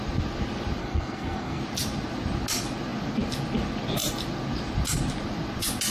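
Wet mouth smacks and finger-sucking clicks from someone licking spicy sauce off their fingers while eating: about half a dozen short sharp smacks spread out, over a faint steady hum.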